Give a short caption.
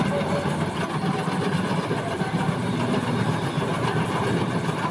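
Diesel engine of a John Deere 5075E tractor with a Balkar combine harvester mounted on it, running steadily under load as it works through deep paddy-field mud.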